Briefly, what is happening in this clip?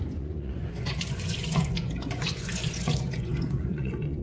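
Faucet water running into a porcelain restroom sink and down the drain.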